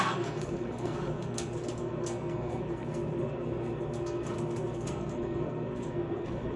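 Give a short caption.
A steady mechanical hum runs throughout.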